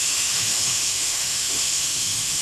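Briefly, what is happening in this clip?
Raw papaya cubes sizzling steadily in hot oil in a non-stick pan.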